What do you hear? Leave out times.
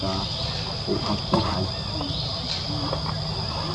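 Steady high-pitched chirring of forest insects.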